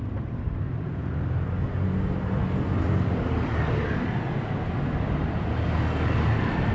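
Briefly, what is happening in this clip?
Street traffic: motorcycle and small van engines passing close by.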